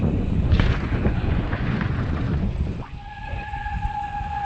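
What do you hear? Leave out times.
Mountain bike rolling over rocky singletrack: rumble, rattle and wind noise at the action camera.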